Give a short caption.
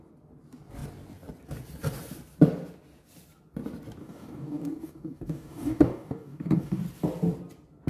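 Unboxing handling noise: a cardboard box and the packaging in it rustle and scrape as a plastic-bodied Parkside cordless inflator/compressor is handled. Several sharp knocks.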